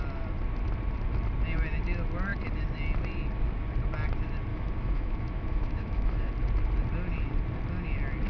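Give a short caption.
Steady low road and engine noise inside the cabin of a moving vehicle, with a thin steady whine above it and faint voices now and then.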